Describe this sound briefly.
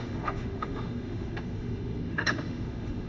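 Scattered sharp metallic clicks and clinks from a hand-lever arbor press and the metal wheel hub being positioned under its ram, over a steady low hum.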